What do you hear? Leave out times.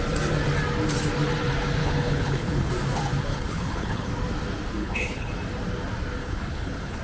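Street traffic noise.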